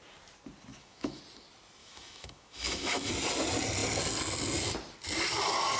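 Wooden rebate plane cutting along a wooden moulding blank in two strokes, its iron shaving the wood: a long stroke of about two and a half seconds from about two and a half seconds in, then a shorter one of about a second. A couple of light knocks come before the strokes.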